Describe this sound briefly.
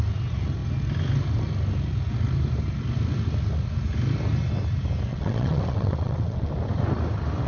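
Off-road motorcycles racing on a grass track over a steady low rumble.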